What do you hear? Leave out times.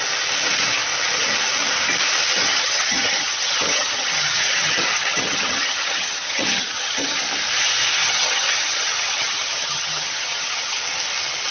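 Potato strips and fish roe sizzling in hot oil in a metal wok.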